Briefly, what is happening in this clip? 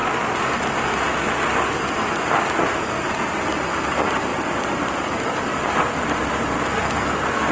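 Black Cat Tiger Fountain ground firework burning.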